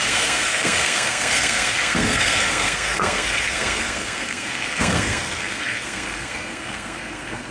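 Red bean curry sizzling in a non-stick frying pan as it is stirred with a spoon, a little water having just been added. There are a couple of light knocks of the spoon against the pan, and the sizzle fades toward the end.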